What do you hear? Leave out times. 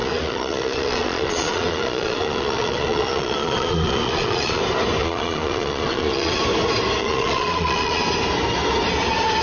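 R211A subway car's Alstom OptONIX IGBT-VVVF traction inverter and motors running with the train underway, with wheel-on-rail noise and a few sharp rail clicks.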